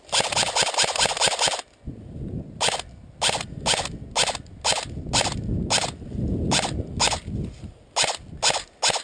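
Airsoft rifle firing close by: a rapid full-auto burst lasting about a second and a half, then a string of single shots, roughly two to three a second.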